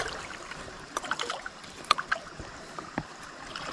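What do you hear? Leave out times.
Shallow river water splashing and sloshing as a person wades and handles a freshly caught chinook salmon.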